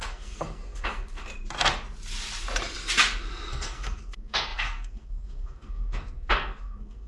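Irregular small clicks and rustles of a micro-USB charger cable and its plastic connector housing being handled and worked together by hand, with the cable brushing the hardboard surface. A steady low hum runs underneath.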